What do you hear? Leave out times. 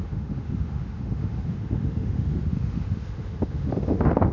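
Wind buffeting the microphone: a loud, gusty low rumble.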